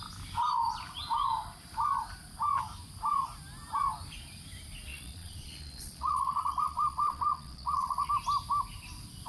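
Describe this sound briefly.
Zebra dove calling: short rapid trilled coos, all at about the same pitch, come in bursts.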